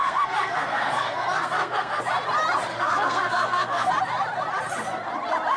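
A group of people laughing and snickering continuously, many voices overlapping.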